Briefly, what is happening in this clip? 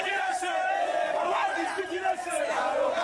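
A large crowd shouting together at full voice, many voices overlapping in a continuous loud din with no break.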